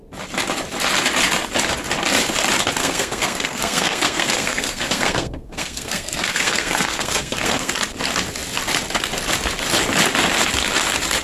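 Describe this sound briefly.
Gele head-tie fabric crinkling and rustling as hands fold, pleat and tuck it, with a few brief pauses.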